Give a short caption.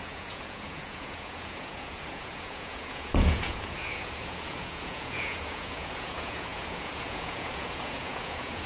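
Steady hiss of heavy rain falling.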